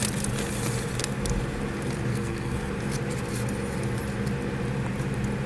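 Light crinkling and scattered small ticks from a thin plastic feeder bag being handled, with a cricket inside, over a steady low hum.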